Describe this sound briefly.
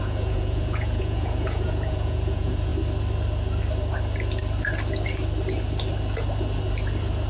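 Water dripping and plopping at a koi pond.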